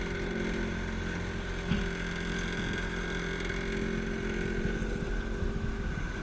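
Outboard motor running steadily as a small open motorboat pushes through choppy water, with rushing water and wind noise, and a brief thump about two seconds in.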